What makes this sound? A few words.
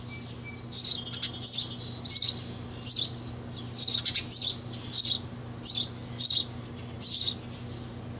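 house sparrow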